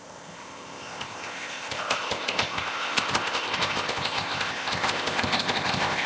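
Model train running up close: its small electric motor whirring with a steady hum and its wheels clicking over the track, growing louder as it approaches and passes.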